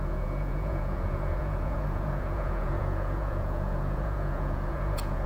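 Steady, low, drone-like hum coming from a building, made of several unchanging tones with a rushing noise over them; its source is unidentified. Near the end there is a short tick, and the drone dips for a moment before it carries on.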